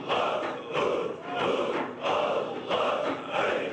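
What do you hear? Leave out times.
A large group of men chanting dhikr together in a steady, pulsing rhythm, with frame drums beating along.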